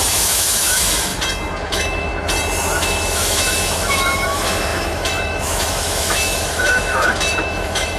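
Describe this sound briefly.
Cab of an EMD SD40-2 diesel-electric locomotive under way: the 16-cylinder two-stroke diesel drones steadily under regular clicking of the wheels over rail joints.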